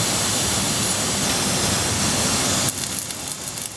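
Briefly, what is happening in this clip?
A 2000 Trumpf L3030 CO2 laser cutter cutting sheet metal, a steady loud hiss from the cutting-gas jet at the nozzle.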